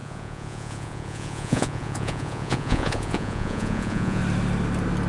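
BMW 335i's twin-turbo straight-six running under way, heard from inside the cabin and growing steadily louder. A few short knocks come about two and three seconds in.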